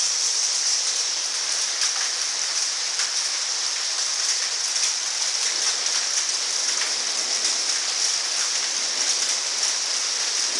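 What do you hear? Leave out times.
Heavy rain pouring steadily, a loud even hiss.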